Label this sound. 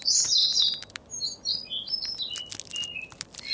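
bird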